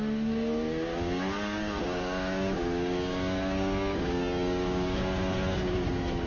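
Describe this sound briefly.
Williams FW44 Formula 1 car's Mercedes 1.6-litre turbo V6 heard onboard.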